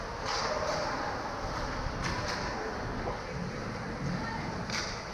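Ice hockey play on rink ice: skates scraping and several sharp clacks of sticks and puck, about five in all, over a steady wash of distant voices.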